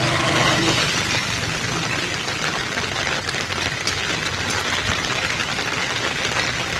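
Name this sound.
rain and traffic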